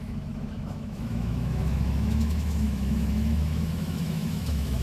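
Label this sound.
bus engine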